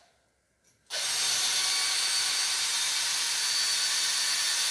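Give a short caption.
Cordless power drill boring into a wall.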